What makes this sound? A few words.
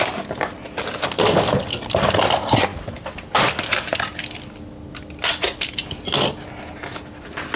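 plastic bag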